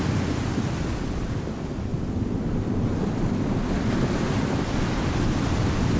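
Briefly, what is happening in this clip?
Pacific Ocean surf washing in and out over a beach of smooth volcanic boulders and pebbles, with wind.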